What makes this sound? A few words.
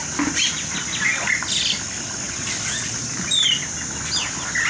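rooster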